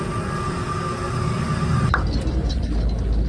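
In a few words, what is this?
room tone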